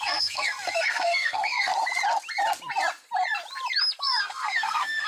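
Newly hatched turkey poults and brooding turkey hens calling in the nest: a dense, continuous run of short, overlapping arched peeps and clucks.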